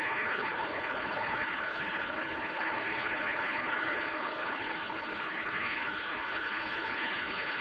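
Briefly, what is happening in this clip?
Boeing 747's four jet engines running at taxi power: a steady whine with several held tones over a constant rushing noise.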